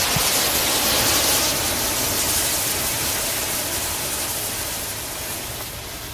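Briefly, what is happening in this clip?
A loose, unconfined lump of potassium nitrate and sugar rocket candy burning with a loud, rough hiss.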